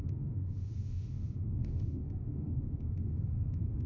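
Inside the cabin of a Volvo XC40 D3 on the move: a steady low rumble of the 2.0-litre diesel engine and tyres on the road, with a brief rushing hiss about a second in and a few faint clicks.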